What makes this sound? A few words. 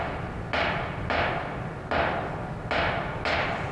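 drum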